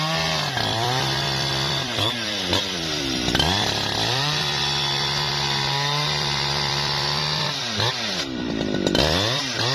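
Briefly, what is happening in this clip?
Jonsered two-stroke chainsaw cutting through a log.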